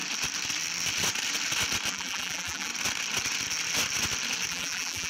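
Electric mixer-grinder running loud and steady with a high whine, blending pitted dates, tamarind pulp, jaggery and water into a thick paste.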